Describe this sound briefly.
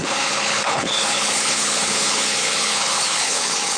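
Daewoo 220LC excavator's diesel engine running under hydraulic load with a steady whine as the machine swings and raises its boom.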